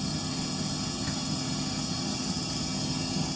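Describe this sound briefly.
Steady mains hum with many overtones coming through the speakers of an LA4440 amplifier: earth (ground) noise picked up when the USB player board is connected without a good ground link to the audio board.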